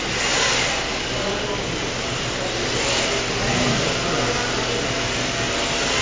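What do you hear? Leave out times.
Several rear-wheel-drive RC drift cars running together, their electric motors whining and rising and falling in pitch as they drift around the track. A steady low hum lies underneath.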